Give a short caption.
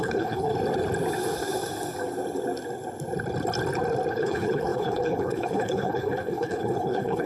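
Underwater ambience picked up through a dive camera housing: a steady low rush of water.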